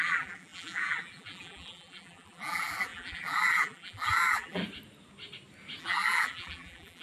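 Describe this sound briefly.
A flock of house crows cawing.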